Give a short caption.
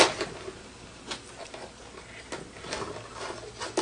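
Irregular small clicks, ticks and rustles of hands handling and twisting insulated control wires.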